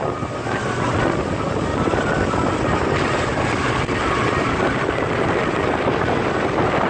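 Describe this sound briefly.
Speedboat running at speed on open sea: a steady engine drone mixed with rushing water off the hull and wake, and wind buffeting the microphone.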